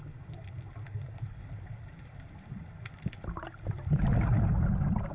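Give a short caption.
Underwater sound of a scuba diver breathing.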